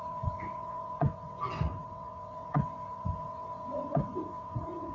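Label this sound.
computer mouse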